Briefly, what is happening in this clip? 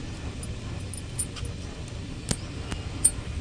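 Close handling noise: scattered light clicks and rustles, irregularly spaced, over a steady low hum.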